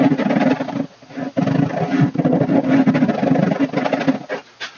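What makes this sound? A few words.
rotary tool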